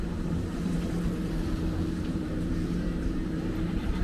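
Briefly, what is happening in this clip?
Detachable gondola lift running: a steady mechanical hum from the line and station machinery.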